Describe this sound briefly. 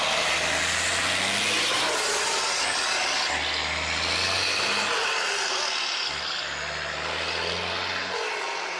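Diesel engine of a DAF XF truck tractor unit, running under light throttle as the truck drives slowly past and away.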